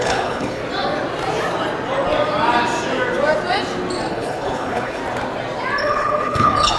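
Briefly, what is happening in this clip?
A basketball being dribbled on a hardwood gym floor, with scattered voices of players and spectators in a large gymnasium.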